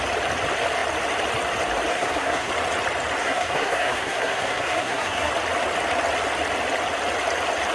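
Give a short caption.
Shallow mountain trout stream running over rocks in a riffle: a steady rushing of water.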